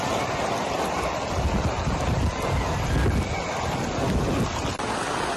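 Heavy rain pouring onto stone paving, with strong wind gusts buffeting the microphone. About four and a half seconds in it gives way to a steadier, lighter rain hiss without the gusts.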